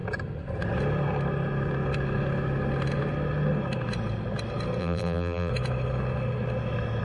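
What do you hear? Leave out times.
Motor vehicle engine running while driving along a road, heard from up close with road noise.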